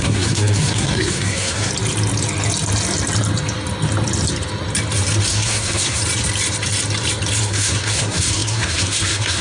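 Kitchen tap running onto a washing machine drain filter held in the stream, with water splashing into a stainless steel sink. In the second half a plastic dish brush scrubs the filter under the water.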